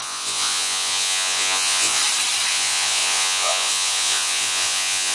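Spiced onion-tomato masala with fresh red chilli powder sizzling in hot mustard oil in a kadhai as it is stirred with a spatula, a steady loud hiss. It cuts off suddenly near the end.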